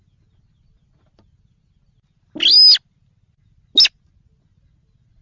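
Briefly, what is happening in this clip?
Slaty-breasted rail (sintar) calling.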